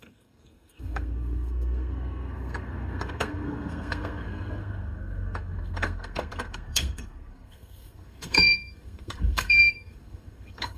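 An ER32 collet nut being screwed onto a steel collet holder by hand and tightened with a C-spanner: a steady low rumbling handling noise with scattered small metal clicks, then two sharp ringing metal clinks about eight and nine seconds in.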